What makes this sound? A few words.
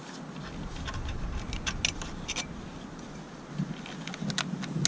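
ratchet wrench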